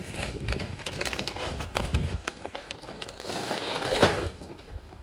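Crinkling and rustling handling noise with dense, irregular crackles and one sharper click about four seconds in.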